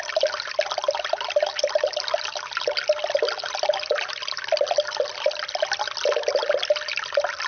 In the underground mine, water flowing in a concretion makes a strange noise falling in a small hole.
Differdange, Luxembourg, 16 April 2017